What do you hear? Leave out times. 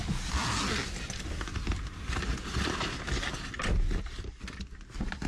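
Close handling noises inside a parked car: rustling, scrapes and a string of clicks and knocks.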